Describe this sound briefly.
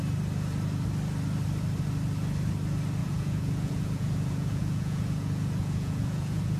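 Tow boat's engine running at a steady speed, a constant low drone, with the rush of water from the wake over it.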